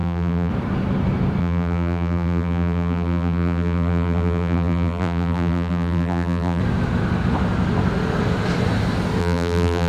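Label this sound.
vehicle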